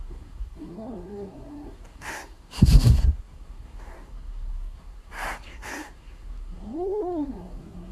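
Cat meowing: a short call about a second in and a longer meow that rises and falls near the end. A few short noisy bursts come in between, and the loudest sound is a thump about three seconds in.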